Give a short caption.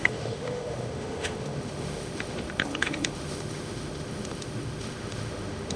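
Handling noise.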